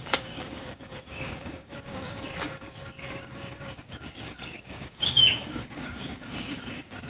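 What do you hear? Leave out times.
Forest birds chirping in short, scattered calls over a steady high-pitched insect drone.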